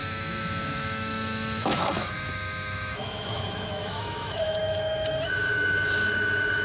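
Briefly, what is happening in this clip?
Small electric motors of radio-controlled model machines, a skip-loader truck and a wheel loader, whining steadily, their pitch stepping up and down several times as the machines are worked.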